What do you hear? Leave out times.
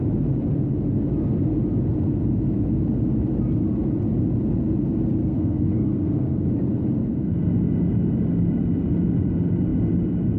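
Steady cabin noise of a Boeing 737-800 airliner on its approach, heard from a seat over the wing: the continuous drone of its CFM56-7B jet engines and rushing airflow, with a low hum running under it.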